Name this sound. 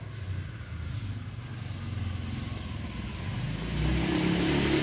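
road traffic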